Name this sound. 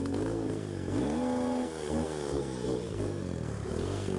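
dirt bike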